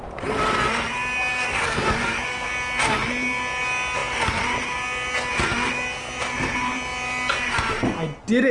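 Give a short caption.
A kitchen knife chopping potatoes on a wooden cutting board: irregular sharp knocks of the blade striking the board.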